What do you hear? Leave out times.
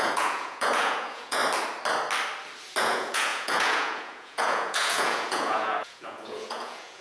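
Table tennis rally.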